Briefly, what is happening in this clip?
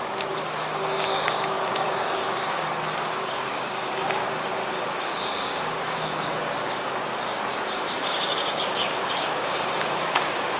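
Birds chirping over faint open-air background noise.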